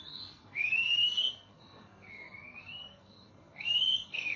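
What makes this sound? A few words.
songbird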